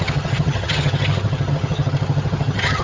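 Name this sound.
engine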